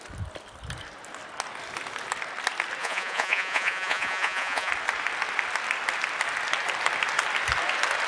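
A large theatre audience applauding, the clapping swelling over the first couple of seconds and then holding steady.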